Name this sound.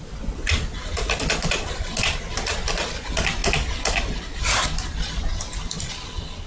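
computer keyboard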